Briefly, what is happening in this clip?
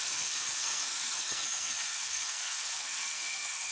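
Circular saw with a carbide-tipped blade cutting aluminum diamond plate.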